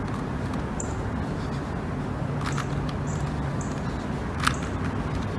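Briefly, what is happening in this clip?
Plastic 2x2 Rubik's cube being turned by hand, its layers giving scattered sharp clicks.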